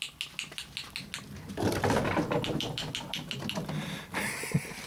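Rapid, even clicking, about five clicks a second, used to call cats in a cat-training demonstration. A rustling scuffle joins it about a second in, and a few short, sharp squeaks come near the end.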